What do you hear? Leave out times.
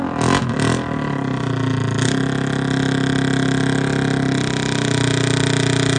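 Motor scooter engine revved hard again and again, its pitch swinging up and down.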